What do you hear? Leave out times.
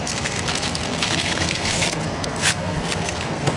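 Trading card packs from a 2011 Prestige football box being handled and torn open: wrappers crinkling and tearing and cards rustling, in a run of short crackles and scrapes.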